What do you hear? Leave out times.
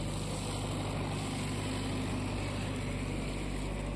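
JCB backhoe loader's diesel engine running steadily while the machine drives along spreading gravel with its front bucket.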